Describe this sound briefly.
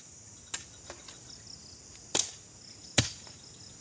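Sharp wooden knocks and chops, scattered irregularly and bunched in two spells, as bamboo poles are cut and trimmed with a machete. Steady high chirring of insects underneath.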